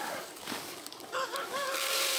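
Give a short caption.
A large flock of chickens clucking.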